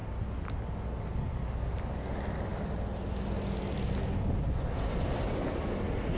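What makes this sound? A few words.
wind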